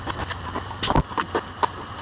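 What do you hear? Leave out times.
Scattered metal clanks and clicks of tools and parts being handled.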